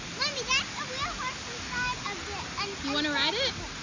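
Young children's high voices calling out in rising and falling squeals, over the steady rush of a fountain's water.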